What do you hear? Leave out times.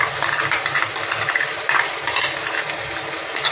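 A steel spoon scraping and clicking against a small plastic tub as fresh cream is scooped out and dropped into the pan.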